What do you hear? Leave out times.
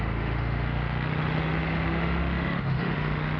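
Honda VT600C Shadow's V-twin engine through its stock exhaust, heard onboard while riding.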